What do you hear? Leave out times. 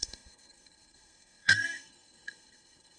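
Sharp clicks and cracks from a BSA R10 .177 PCP air rifle in use. There are four short sharp sounds.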